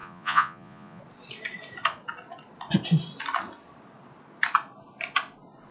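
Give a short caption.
Typing on a computer keyboard: irregular key presses in small bursts.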